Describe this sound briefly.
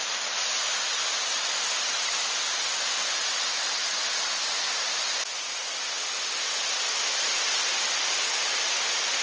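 Waterfall cascading over rock ledges: a steady, even rushing hiss of falling water.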